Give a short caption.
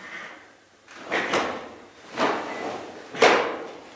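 Karate kata movements.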